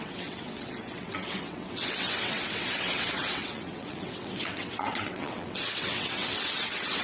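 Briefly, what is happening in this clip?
Plastic mailer bags crinkling and rustling as they are handled and scrunched up, in irregular stretches with a few sharp crackles.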